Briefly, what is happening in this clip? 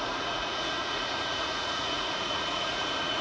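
Boeing 737-200's Pratt & Whitney JT8D turbofan engines at idle as the jet taxis: a steady high whine of several tones over a rushing noise, growing slowly louder as the aircraft comes closer.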